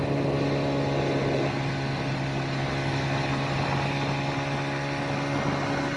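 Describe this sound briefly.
Engine of the towing motorboat running steadily at towing speed, its note shifting slightly a couple of times, over the rush of water and spray.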